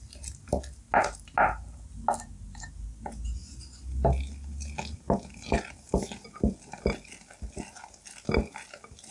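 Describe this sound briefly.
Wooden spoon stirring thick chocolate pancake batter in a glass bowl, the spoon knocking and tapping against the glass in an irregular series of sharp clicks.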